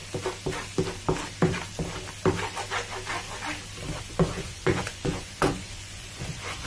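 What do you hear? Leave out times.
Wooden spatula stirring and scraping food around a non-stick frying pan, with irregular knocks of the spatula against the pan over a light sizzle of frying.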